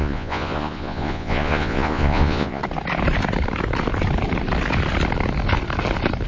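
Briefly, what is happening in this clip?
Nordic ice skate blades gliding and scraping over frozen lake ice.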